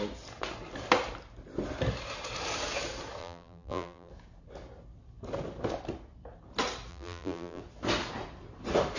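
Clear plastic clamshell packaging crackling and clicking as a PVC statue is pulled out of it, with several sharp knocks as the statue's base is set on a wooden tabletop.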